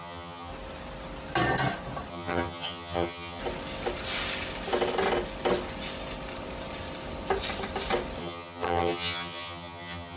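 A spatula stirring fettuccine in cream sauce in a stainless steel pan, with a series of sharp clanks and scrapes against the pan, the loudest about one and a half seconds in and again about eight and a half seconds in. A steady low hum runs underneath.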